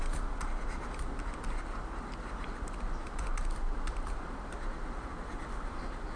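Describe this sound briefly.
Pen or stylus on a writing pad, tapping and scratching as words are handwritten: a string of small irregular clicks over a steady low hum.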